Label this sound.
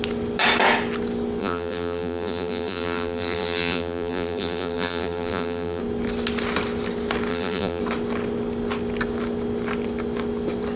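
chewing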